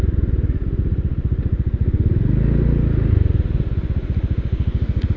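Motorcycle engine running close by with a rapid, even pulse, growing louder about halfway through and then easing off.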